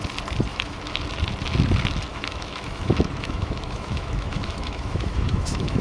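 Wind buffeting the microphone of a camera riding on a moving bicycle, an uneven low rumble with scattered light clicks and crackles. The buffeting grows louder near the end.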